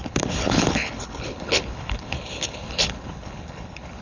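A few sharp crackles and a short rustle of dry twigs and forest litter being handled in the first second, then faint, quiet forest background.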